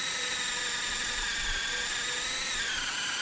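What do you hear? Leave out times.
Cordless drill with an inch-wide spade bit boring holes into a wooden branch: a motor whine that slowly falls in pitch as it cuts.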